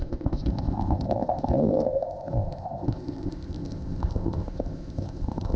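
Water heard underwater through a submerged action camera: a muffled low rumble of moving water with scattered clicks and crackles, and a louder gurgle about two seconds in.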